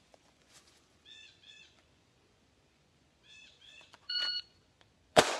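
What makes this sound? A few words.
handgun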